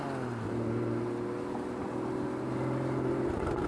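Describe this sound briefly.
Porsche 981 Boxster flat-six engine pulling through the gears on a mountain road. The revs climb, hold steady, fall away as the car slows and quietens for a bend.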